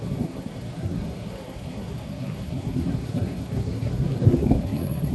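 Wind buffeting the microphone in an irregular low rumble that swells and fades, picking up again about four and a half seconds in.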